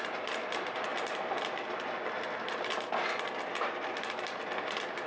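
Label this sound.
coffee roaster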